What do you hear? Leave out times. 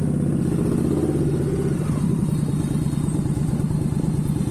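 Motorcycle engine running steadily at low speed, heard from the rider's seat, with a fast even pulse.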